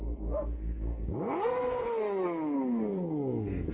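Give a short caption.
Sport motorcycle idling.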